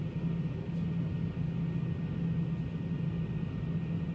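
Steady cabin noise of a McDonnell Douglas MD-80 airliner in flight: its rear-mounted Pratt & Whitney JT8D engines and the rushing air, dominated by a constant low hum.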